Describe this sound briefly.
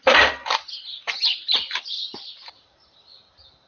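Birds chirping.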